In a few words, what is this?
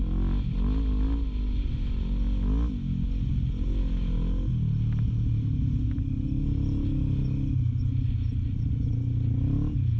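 ATV engine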